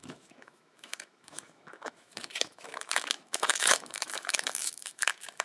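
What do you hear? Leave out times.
A foil Magic: The Gathering booster pack wrapper crinkling and tearing as it is pulled open by hand.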